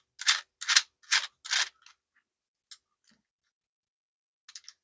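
Fully 3D-printed PLA Rubik's cube being twisted by hand: six sharp plastic clicks, about two a second, as its loose layers snap round, then a few faint ticks near the end.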